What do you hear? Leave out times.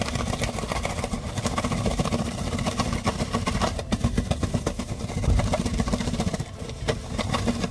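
Plastic bag of chicken wing pieces and flour being shaken and patted repeatedly onto a folded towel.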